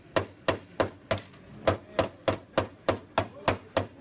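A hammer tapping on a dented metal panel in a quick, even rhythm, about three sharp blows a second, with a brief pause around one and a half seconds in.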